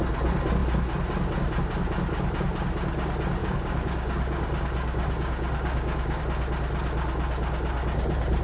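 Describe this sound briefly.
Peterbilt 359 semi truck's diesel engine cold-started in freezing weather.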